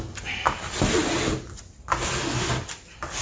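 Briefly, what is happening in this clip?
A ruler pushed and scraped across the paper-covered adhesive canvas of a diamond painting, several rubbing strokes with a couple of sharp clicks. The pressing flattens the adhesive so no bubbles form under the release paper.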